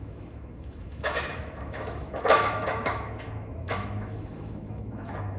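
Steel bolts and nuts clinking against a steel table top as they are fitted through it to mount a bench vise: a few scattered clicks and rattles, the loudest cluster about two and a half seconds in, over a faint low hum.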